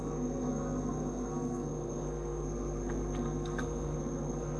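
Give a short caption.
A steady electrical hum made of several droning tones at once, with a thin high whistle above it and a few faint clicks scattered through.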